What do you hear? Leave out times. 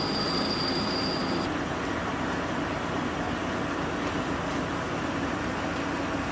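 Heavy diesel machinery running steadily.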